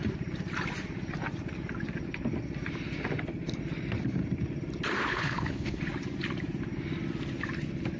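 Stream water sloshing and dripping as a wire-mesh crab trap is hauled up beside a small wooden boat, with a few light knocks and one louder rush of water about four and a half seconds in.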